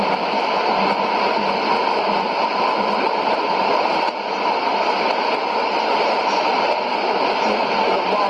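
Shortwave AM broadcast on 6005 kHz playing through a Sony portable receiver's speaker: a steady rush of static and hiss with the station's audio weak underneath.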